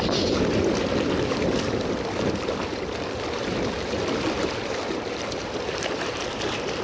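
Water lapping and sloshing: a steady noisy wash, louder for about a second near the start.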